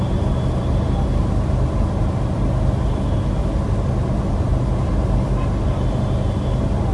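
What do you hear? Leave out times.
Steady low rumble of a car idling in stopped traffic, heard from inside the cabin.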